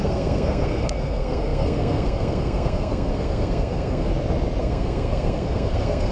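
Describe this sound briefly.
Heavy wind rush over the microphone of a sport motorcycle at road speed, with the engine's pitch rising several times as it accelerates.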